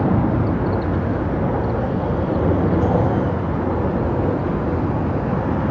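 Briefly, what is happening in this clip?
Steady low outdoor background rumble with no distinct events.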